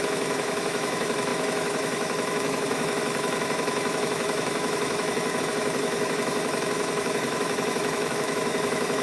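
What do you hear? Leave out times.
Model steam engines running steadily on compressed air during a test run of the new steam piping.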